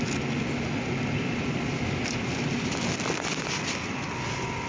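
Steady hum and whoosh of a refrigerated supermarket display case, with a few faint clicks and rustles of handling.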